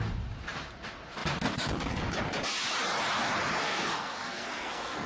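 Missile launching from an underground silo: a sudden loud blast, crackling, then the rushing roar of the rocket exhaust, which holds steady from about halfway through.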